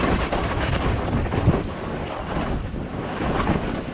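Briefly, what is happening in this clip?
Wind buffeting the microphone of a skier's body-mounted camera during a fast descent, over the hiss and scrape of skis carving through snow.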